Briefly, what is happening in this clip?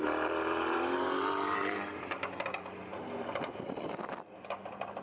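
Tuned Alfa Romeo Giulia's engine and exhaust pulling alongside: a steady drone.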